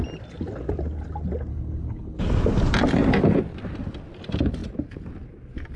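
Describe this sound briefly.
Water sloshing and splashing against a moving kayak's hull, with scattered knocks of rods and gear on the deck.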